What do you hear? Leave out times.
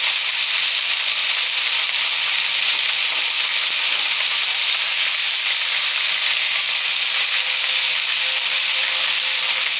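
Food sizzling steadily in a frying pan, a continuous hiss.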